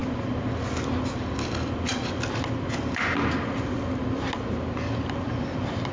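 Scissors cutting through a sheet of cardboard: several crisp snips at irregular intervals a second or so apart.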